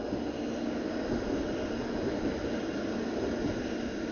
Soundscapes > Urban
Passing Tram 24
city, urban